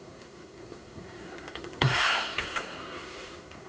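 A large, heavy boxed model locomotive set down on a table: one solid thud about two seconds in, then a short sliding rustle as the box settles, and a few light taps.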